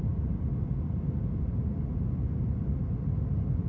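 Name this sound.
airliner cabin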